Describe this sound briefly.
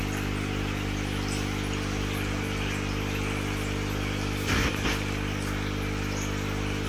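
A steady low mechanical hum made of several fixed tones.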